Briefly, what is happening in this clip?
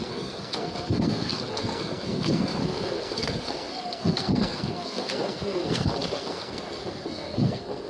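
Choppy open-sea water splashing and slapping as a swimmer strokes through waves.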